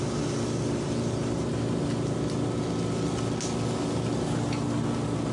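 Steady low hum with an even hiss, and a few faint light clicks.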